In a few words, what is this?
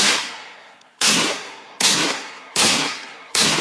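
rifle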